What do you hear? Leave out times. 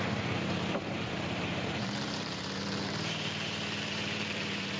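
Homemade circular sawmill at work: a steady engine drone under the hiss of the saw blade cutting a board off the log on the carriage.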